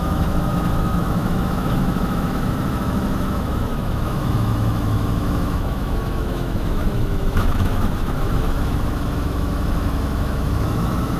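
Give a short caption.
Heuliez GX 137 city bus's diesel engine running under way, its pitch rising and falling again and again as the bus accelerates, slows and pulls through its gears, heard from inside the bus.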